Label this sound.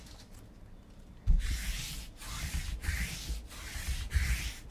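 hands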